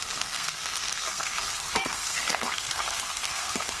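Chopped onions sizzling in hot oil in a metal kadai, stirred with a steel spatula that scrapes and taps against the pan, with one sharper ringing clink about halfway through.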